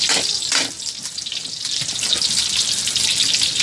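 Pork belly cubes sizzling in their rendered fat in a steel wok, the fat being rendered out of the pork. A metal spatula knocks against the wok twice under a second in, then the sizzling goes on steadily.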